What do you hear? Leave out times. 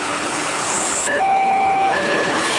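Road traffic at close range: heavy truck engines running and passing, with a steady low engine hum in two stretches. The sound changes abruptly several times.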